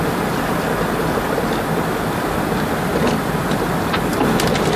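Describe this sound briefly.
Steady rumble of a car's engine and tyres on a packed-snow road, heard inside the cabin.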